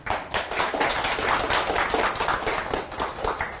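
Audience applauding, with dense clapping that thins out toward the end.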